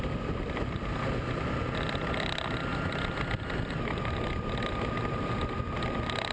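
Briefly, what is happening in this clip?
Motorcycle riding at road speed: steady engine drone under heavy wind rush on the camera's microphone, with a thin high whine held steady over it.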